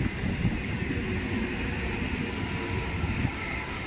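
Eastern Railway electric suburban local train (EMU) running past on the track: a steady rumble and clatter of steel wheels on the rails, with a hiss above it.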